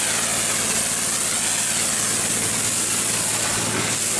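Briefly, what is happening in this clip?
Fire hose jet of water spraying against a masonry wall: a loud, steady hiss, over a steady low engine hum.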